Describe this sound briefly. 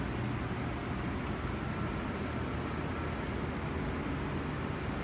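Steady whooshing hum of commercial kitchen fans and machinery.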